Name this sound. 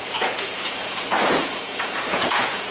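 eating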